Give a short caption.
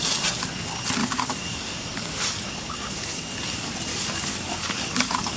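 Macaques eating chopped fruit from a metal tray.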